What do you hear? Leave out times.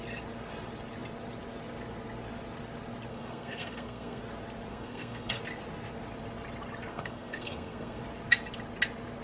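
Corn dogs sizzling steadily in a pot of hot frying oil, with a few sharp clicks of metal tongs against the stainless steel pot.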